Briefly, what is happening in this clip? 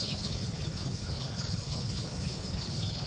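Outdoor ambience of small birds chirping in short, falling notes.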